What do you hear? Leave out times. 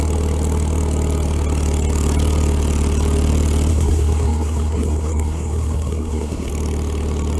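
Engine of an IH TD-6 crawler dozer running steadily.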